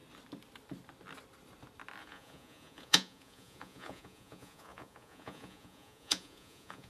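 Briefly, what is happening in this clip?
A hand tool rubbing and pressing over damp, wet-molded leather, with quiet scraping and scattered sharp clicks.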